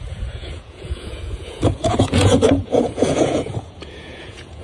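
Handling noise from the camera being picked up and repositioned: rubbing and scraping against the microphone for about two seconds in the middle, with one sharp knock partway through.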